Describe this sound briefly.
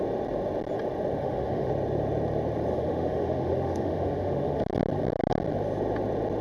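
A car's engine and road noise heard from inside the cabin while it drives, the engine note rising and falling as it speeds up and slows. A few light clicks break in now and then.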